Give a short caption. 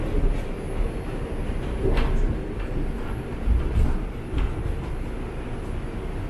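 Subway train running between stations, heard from inside the car: a steady low rumble of wheels on the rails, with a few short clanks or squeaks.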